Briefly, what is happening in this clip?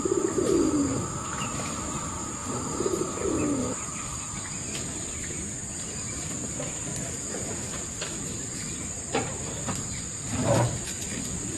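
Rural outdoor ambience: a steady high insect drone throughout.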